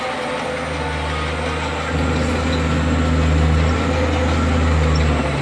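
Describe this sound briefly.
Diesel engine of a wheel loader heard from inside its cab, running steadily.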